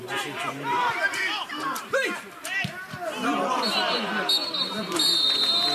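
Several men's voices shouting over one another on a football pitch. Near the end comes a referee's whistle, one short blast and then a longer one: the final whistle ending the match.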